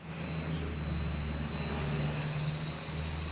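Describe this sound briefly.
Small electric miniature RC truck chassis driving across a tiled floor, its motor and gears whirring steadily, with a thin high whine over a hissing background.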